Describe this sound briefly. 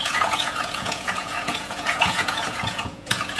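A few scattered light clicks and taps against a stainless steel pot as an egg is cracked into the milk mixture.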